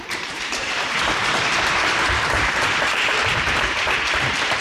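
Applause in a gymnasium from a seated group of children and a few adults, many hands clapping. It builds up over the first second and then holds steady.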